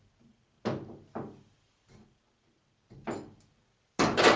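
Snap ring pliers knocking and clicking against a power steering pump housing as the bearing's snap ring is compressed and pulled out: a few sharp separate metal knocks, then a louder double clatter near the end.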